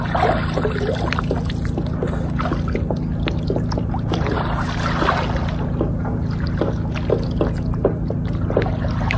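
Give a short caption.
Water splashing and lapping in short irregular bursts over a steady low mechanical hum.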